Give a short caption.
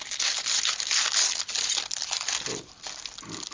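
A 2016 Donruss baseball card pack wrapper being torn open and crinkled.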